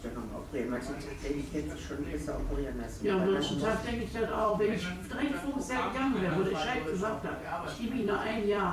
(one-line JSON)
{"title": "Sedansberg, Wuppertal, Deutschland - schützeneck", "date": "2011-02-17 20:04:00", "description": "schützeneck, schützenstr. 109, 42281 wuppertal", "latitude": "51.28", "longitude": "7.19", "altitude": "204", "timezone": "Europe/Berlin"}